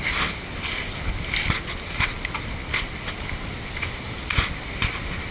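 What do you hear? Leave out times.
Rustling handling noise from a moving handheld camera.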